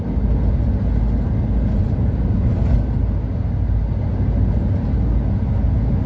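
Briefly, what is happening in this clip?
Steady engine drone and road rumble heard inside a coach's cab while it cruises at highway speed.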